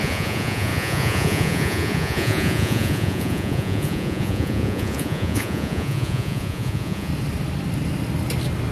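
Street traffic: a steady low rumble of passing motorbikes and cars, with a few faint ticks along the way.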